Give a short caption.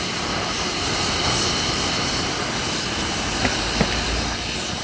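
Steady hiss of steam locomotive 3526 blowing off steam, with an Endeavour diesel railcar drawing in alongside.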